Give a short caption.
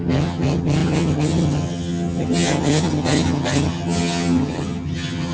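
Enduro race car's Nissan engine heard from inside the cabin, its pitch rising and falling again and again as the driver gets on and off the throttle around the track.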